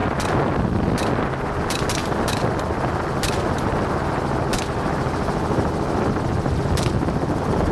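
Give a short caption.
Helicopter running steadily.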